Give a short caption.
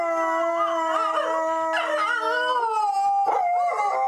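Dogs howling together: long wavering howls that slide up and down, over a steady held note that runs almost throughout.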